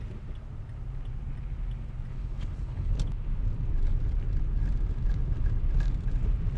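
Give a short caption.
Car driving on wet city streets in the rain, heard from inside the cabin: a steady low rumble of engine and tyres with faint scattered clicks.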